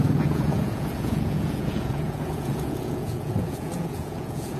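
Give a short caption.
Car engine and road noise while driving, a steady low hum that gradually gets quieter.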